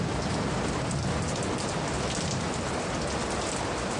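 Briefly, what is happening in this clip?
Steady rain falling on broad garden leaves and wet paving.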